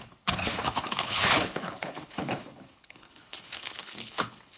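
Foil trading-card pack wrapper crinkling as it is handled and opened, in irregular bursts with a short quiet gap about three seconds in.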